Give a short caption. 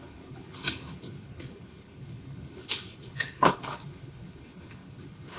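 Duct tape being worked by hand onto a concrete weight plate: scattered small clicks and crackles of tape handling.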